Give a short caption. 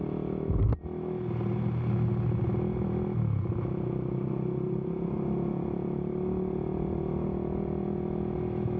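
Motorcycle engine running under way while riding, its note dipping and picking up again a few times.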